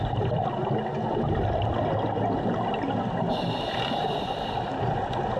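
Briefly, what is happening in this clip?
Scuba diving underwater.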